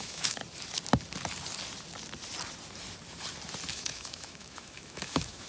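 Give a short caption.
Rustling and crackling of forest-floor litter and rain-jacket fabric as small mushrooms are picked by a gloved hand, with scattered sharp snaps and ticks.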